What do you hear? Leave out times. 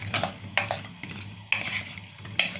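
Wooden spoon stirring whole peeled potatoes in a nonstick frying pan, sautéing them in butter and ghee.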